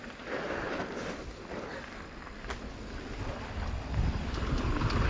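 Mountain bike riding a dirt trail, heard at the rider's camera: wind rushing over the microphone, with a low rumble of tyres and scattered knocks and rattles from the bike. The rumble gets louder about four seconds in.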